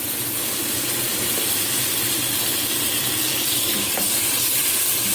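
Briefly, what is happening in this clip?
A wooden spatula stirring a thick spiced masala with yogurt in a nonstick pan, the sauce sizzling with frequent short knocks and scrapes of the spatula against the pan. A steady hum runs underneath.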